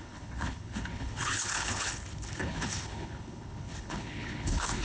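Plastic shrink wrap being cut and pulled away from a wrapped bundle of wooden chairs, crinkling and tearing in short bursts, the loudest about one and a half seconds in and another near the end.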